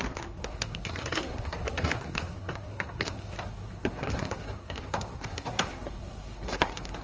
Nördliche Innenstadt, Potsdam, Germany - Nightingale floor - a pressure of creaks, squeaks and groans
Walking over the spectacularly creaky floor of the disused library/sports hall in ZeM (Brandenburgisches Zentrum für Medienwissenschaften - Brandenburg Media College). This impressive building is a legacy from the DDR, now used as a college but scheduled for demolition in the future. This recording was made walking over the wooden floor in the near dark trying to avoid empty shelves and somewhat precarious piles of discarded items stacked there. The idea of the 'nightingale floor' comes from Japan, where such a creaky floor was used to forewarn of approaching people and guard against attacks by stealthy assassins.